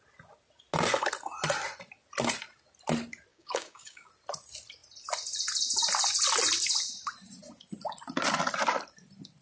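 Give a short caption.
Water sloshing and splashing in a plastic gold pan as pay dirt is washed in a creek, in short irregular bursts.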